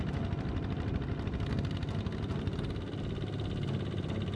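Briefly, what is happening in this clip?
Kubota ZT155 walking tractor's single-cylinder diesel engine running steadily with a fast, even firing beat, under load as it hauls a trailer of rice sacks through mud.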